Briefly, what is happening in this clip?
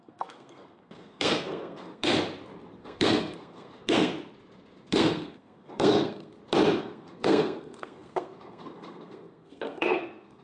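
Hand hammer striking red-hot bearing steel on an anvil.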